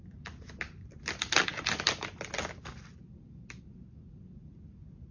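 Packaging of an eyeliner pencil being opened by hand: a quick run of sharp clicks and crinkles, thickest about one to two and a half seconds in, then a single click about three and a half seconds in.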